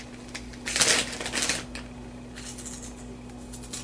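Crinkling and rustling of a plastic snack-chip bag, loudest about half a second in, then a run of small crackles and crunches as chips are taken and eaten. A steady low electrical hum sits underneath.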